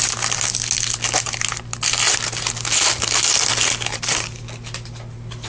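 Foil wrapper of a Panini Origins football card pack being torn open and crinkled by hand, a dense run of crinkling that is loudest about three to four seconds in and stops about four and a half seconds in.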